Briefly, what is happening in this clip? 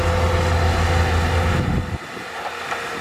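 Caterpillar 320D hydraulic excavator running under load as it digs earth and rock, with a steady engine drone and held tones.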